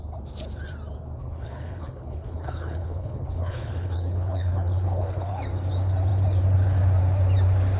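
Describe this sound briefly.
Outdoor ambience.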